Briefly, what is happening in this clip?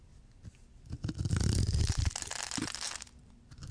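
A bare blade shaving crisp slices off a scored bar of soap.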